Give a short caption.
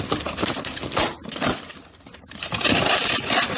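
Cardboard shipping box being opened and handled by hand: tape and cardboard tearing and paper crinkling in irregular bursts.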